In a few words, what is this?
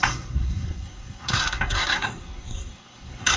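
ratchet wrench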